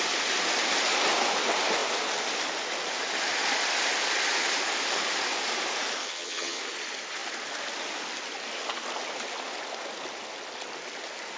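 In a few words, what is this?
sea waves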